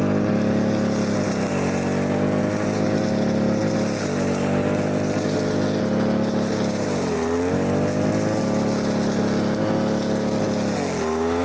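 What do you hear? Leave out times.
Maruyama MBS3600RS 36 cc two-stroke backpack brush cutter running at high revs while its blade cuts through tough, dense grass.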